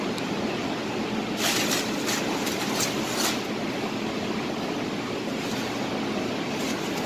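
Steady running noise of a commercial kitchen exhaust hood fan, with a few short rustles or scrapes about two and three and a half seconds in.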